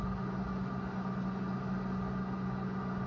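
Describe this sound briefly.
Cabin noise of a CRJ-200 regional jet taxiing, its two rear-mounted General Electric CF34 turbofans at low taxi thrust: a steady hum with several held tones, not yet at takeoff power.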